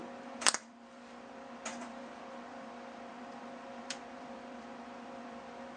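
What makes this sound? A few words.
machine hum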